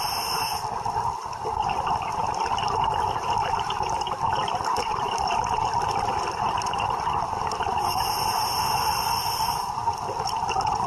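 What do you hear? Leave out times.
Underwater ambience picked up by a diver's camera: a steady watery hiss with fine crackling.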